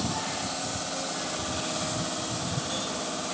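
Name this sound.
spray gun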